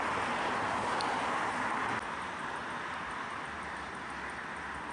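Steady vehicle and traffic noise that drops a little in level about two seconds in.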